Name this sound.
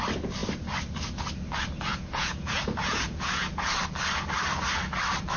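paintbrush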